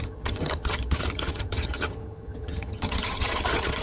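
Cellophane gift wrap around a plastic shower-gel bottle crinkling as hands pull it open: scattered small crackles at first, then denser, louder crinkling from about three seconds in.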